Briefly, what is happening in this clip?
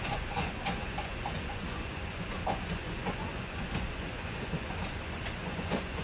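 Steady background hiss with a handful of scattered light clicks and ticks.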